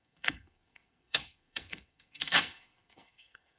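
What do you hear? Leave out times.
Brushed-steel vinyl wrap film crinkling and crackling as it is handled and stretched around a trim corner: a series of short, separate crackles with quiet gaps between them.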